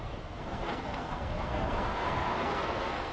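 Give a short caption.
Skis sliding over groomed snow on a downhill run, a steady rushing hiss that swells and eases, with wind buffeting the microphone.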